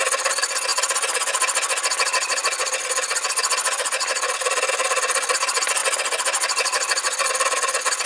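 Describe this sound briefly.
Sharpening stone on a guided-rod knife sharpener scraping back and forth along a Damascus-steel kitchen knife's edge, a steady rubbing with a faint squeal.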